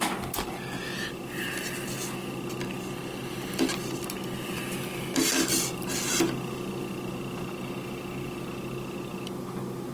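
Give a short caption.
Movement and handling noises.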